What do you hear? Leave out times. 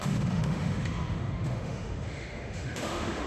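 Badminton doubles rally.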